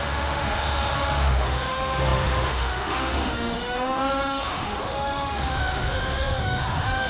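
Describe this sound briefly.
Radio-controlled model helicopter in flight, its rotor and motor whine rising and falling in pitch again and again as it is thrown around, over a steady low rumble.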